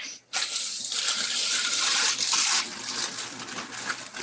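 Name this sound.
plastic bag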